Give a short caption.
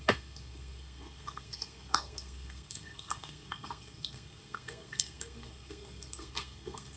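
Close-miked chewing of raw pork liver: many small, wet mouth clicks and squishes.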